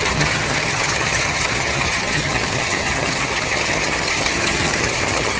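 A shallow mountain stream running over rocks and gravel, a steady rushing that stays even throughout.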